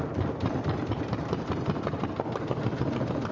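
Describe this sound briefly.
Single-cylinder Volvo MD1B diesel being turned over.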